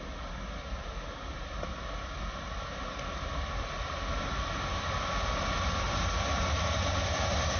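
EMD Class 66 diesel locomotive approaching under power, its engine running steadily and growing louder as it comes closer, with a steady whine above the deep engine note.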